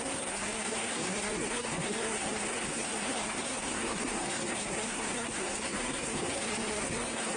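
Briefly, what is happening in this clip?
Shallow forest stream running over rocks.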